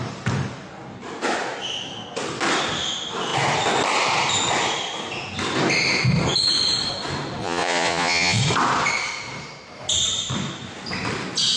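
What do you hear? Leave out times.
Squash rally: a string of sharp knocks as the ball is struck by the racquets and hits the court walls, with short high squeaks of court shoes on the wooden floor.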